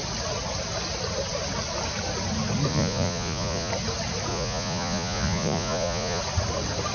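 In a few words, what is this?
ambient noise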